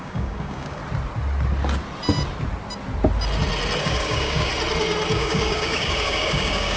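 Electric drive motor and gearbox of a Traxxas TRX-4 radio-controlled crawler whining as it drives across a wooden deck, over a low rumble with scattered knocks. About three seconds in, the whine becomes louder and fuller and stays steady.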